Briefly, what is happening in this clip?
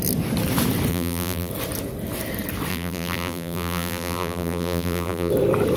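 Fishing reel being wound in against a hooked fish, with steady low rumbling handling noise and a few faint clicks.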